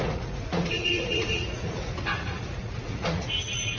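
Busy street traffic rumbling steadily, with short vehicle horn toots about a second in and again near the end. A few sharp knocks of a metal ladle in an aluminium soup pot.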